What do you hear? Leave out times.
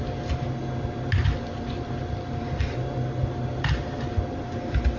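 A fork's metal tines stabbing into a raw sweet potato's skin over and over, giving an irregular run of short, sharp taps and clicks, some louder than others.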